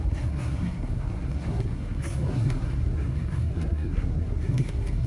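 Car engine and tyre rumble heard from inside the cabin while driving over a rough, muddy dirt track, with a few short knocks from the bumps.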